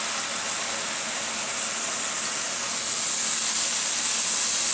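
Beef liver sizzling in a frying pan on high heat with butter and onion juices: a steady frying hiss as the slices are laid into the hot fat.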